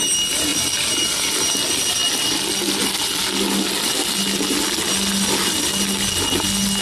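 A steady hiss with a thin high tone. From about three seconds in, a low beep repeats a little faster than once a second. A few light knocks come from a metal spoon stirring in an aluminium pot.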